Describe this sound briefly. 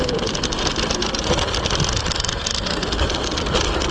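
Steady street and road noise during a ride on an electric scooter: a low rumble under a continuous hiss, from the tyres on the street and the surrounding car traffic.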